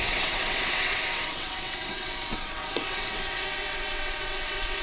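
DJI Mavic Mini drone's propellers hovering overhead with a steady buzzing whine, along with a few faint clicks.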